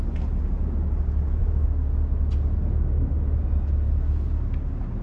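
Steady low rumble of outdoor background noise, with a few faint ticks over it.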